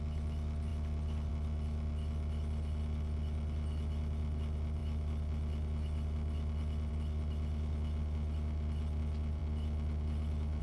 Rue Bussy lIndien, Marseille, France - Old Toshiba air conditioning, used book store.
Its full of clicking, squeaking, voices, puppy, impact, laughter.